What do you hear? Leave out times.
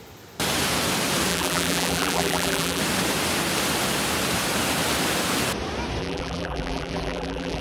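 Small waterfall on Kerosene Creek, a geothermally warm stream, pouring into its pool.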